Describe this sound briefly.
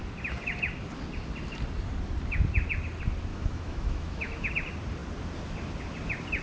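Steady chirping from a creature in the forest.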